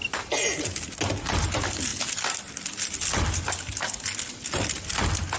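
Plastic 3x3 Rubik's cubes clicking and clacking as several players twist them fast and set them down on a table, with a low thud every couple of seconds.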